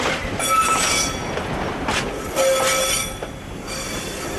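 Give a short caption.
Passenger train rolling past close by: steel wheels clicking over the rail joints.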